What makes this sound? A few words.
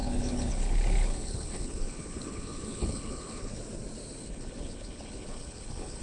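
outdoor ambience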